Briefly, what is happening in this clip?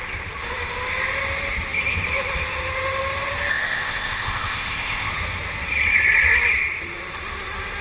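Go-kart motor whining, its pitch rising and falling as the kart speeds up and slows through the corners, with wind rumble on the onboard microphone.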